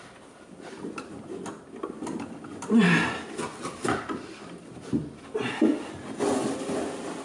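Old felt floor lining of a car cabin being pulled up and crumpled by gloved hands: rustling and tearing, with short bursts about two and a half and three and a half seconds in and a longer rustle near the end.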